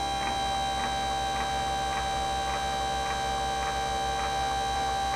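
Electric motor drive folding down a pair of roof-mounted bull horns: it switches on with a click, then hums steadily on one note, with a light tick about three times a second.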